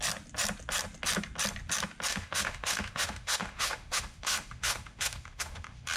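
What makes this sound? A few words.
ratchet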